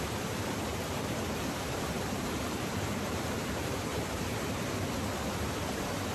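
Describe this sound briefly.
Steady rush of a waterfall and the river running over rocks below it.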